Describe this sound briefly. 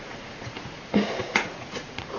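Pokémon trading cards being handled and flipped through.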